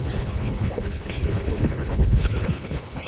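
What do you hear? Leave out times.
A steady, high-pitched chorus of insects in the scrub, a fast pulsing buzz that never lets up. Underneath it come low, irregular thuds of footsteps on the sandy path.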